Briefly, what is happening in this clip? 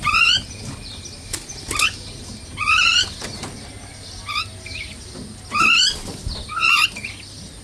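Myna bird calling.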